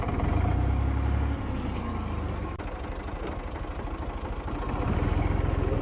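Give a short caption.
Tractor engine running.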